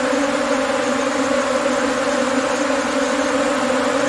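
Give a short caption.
A swarm of honeybees buzzing en masse: a steady, even-pitched hum. The swarm is moving into a new nest cavity in a rock crevice.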